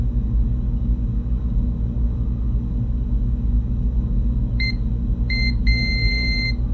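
Multimeter continuity tester beeping: two short chirps a little after four and a half seconds in, then a steady beep of almost a second as the probes make contact through the soldered enameled wire. The steady tone signals a good electrical connection.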